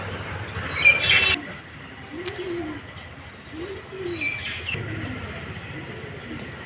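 A bird cooing, a run of low rising-and-falling notes about once a second from about two and a half seconds in, with small birds chirping faintly. A short loud burst of sound comes about a second in.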